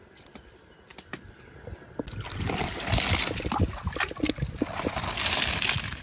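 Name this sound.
pouring water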